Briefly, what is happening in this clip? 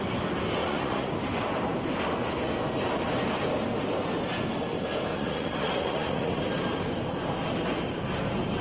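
Qantas Airbus A330 twin-jet climbing out overhead after takeoff: loud, steady jet engine noise with a faint whine that slowly falls in pitch as the aircraft passes.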